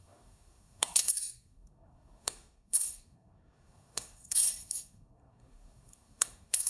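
Side cutters snipping through a paper-taped strip of axial resistors: sharp snips in pairs about every second and a half, several followed by a short crisp rustle of the tape.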